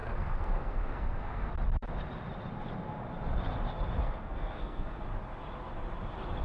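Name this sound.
jet engine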